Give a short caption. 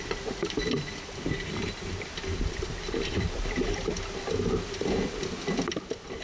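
Underwater sound picked up through a camera's waterproof housing: a busy rushing and sloshing of water with many small clicks and knocks.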